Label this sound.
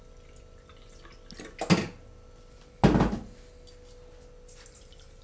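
pouring water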